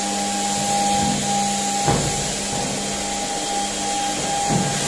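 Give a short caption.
Electric HVLP turbine paint sprayer running steadily while spraying polyurethane varnish: a constant whine over an airy hiss. A few short knocks.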